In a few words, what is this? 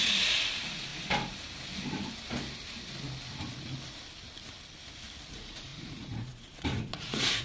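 pouring sand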